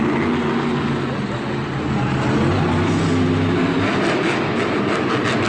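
Grave Digger monster truck's supercharged V8 running hard at high revs as the truck spins on the dirt, a steady heavy engine drone, with a quick run of sharp clicks about four seconds in.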